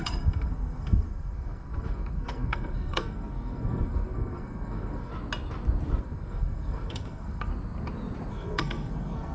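A wrench working a nut on a sawmill's chain-and-sprocket bracket: irregular metallic clinks and ticks, about one a second, of steel tapping on steel, over a low steady rumble.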